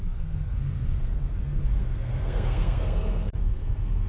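Road and engine noise heard inside a moving car's cabin: a steady low rumble, with a louder hiss that swells past the middle and cuts off abruptly.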